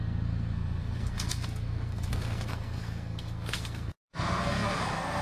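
Off-road vehicle engine running steadily with a constant low hum, with a few sharp clicks over it. The sound drops out completely for a moment just under four seconds in, then the engine noise resumes with more mid-range rumble.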